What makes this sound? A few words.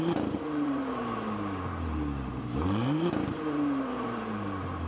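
car exhaust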